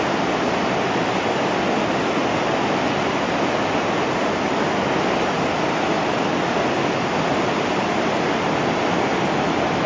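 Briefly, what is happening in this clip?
Suwannee River whitewater rapids rushing over the shoals: a loud, steady wash of water noise.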